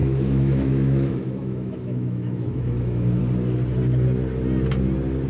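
An engine running steadily at low, even revs, with a brief click about five seconds in.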